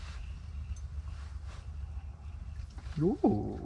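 A man's drawn-out "ooh" about three seconds in, sweeping up in pitch and then back down, over a steady low rumble.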